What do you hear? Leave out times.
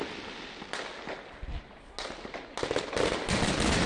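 Aerial fireworks display.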